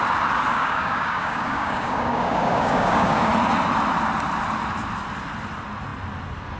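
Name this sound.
jet airliner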